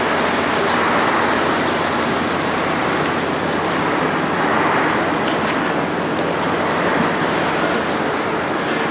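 Steady rushing noise of the city heard from a rooftop, even and unbroken, with a faint click about six seconds in.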